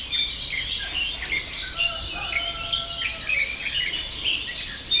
綠屋民宿, 桃米里Puli Township - Birdsong
Birdsong, Chicken sounds, Early morning, at the Hostel
Nantou County, Taiwan, 29 April